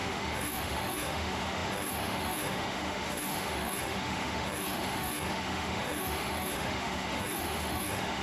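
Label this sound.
kitchen exhaust hood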